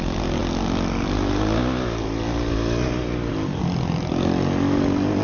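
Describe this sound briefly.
Off-road dirt bike engine running hard on a trail, heard close from the bike itself, its pitch rising and falling again and again as the throttle is opened and eased off.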